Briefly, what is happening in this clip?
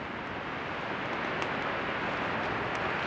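Wood campfire burning.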